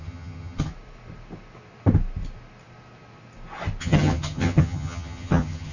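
A sealed cardboard Topps Tier One hobby box being handled on a table: a light knock about a second in, a thump near two seconds, a quick run of knocks and rustling in the middle, and a last thump near the end.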